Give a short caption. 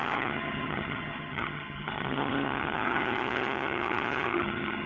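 Heavy truck engine revving hard through deep mud, its pitch rising and falling in repeated surges as the tyres churn.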